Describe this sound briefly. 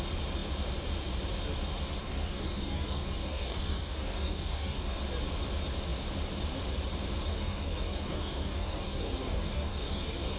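Steady flight-deck noise of an Airbus A320 in flight: a constant low rumble of airflow and engines, with faint steady tones above it.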